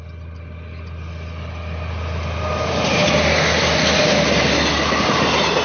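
Passenger train of České dráhy coaches approaching and passing close by, its wheel and rail noise growing louder to a peak about two and a half to four and a half seconds in, then easing, over a steady low hum.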